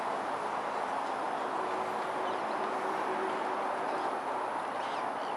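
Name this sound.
traffic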